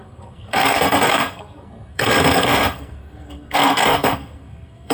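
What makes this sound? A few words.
glass scoring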